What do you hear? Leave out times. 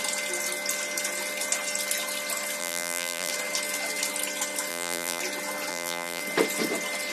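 Homemade egg incubator running: a steady hum of several tones over a hiss.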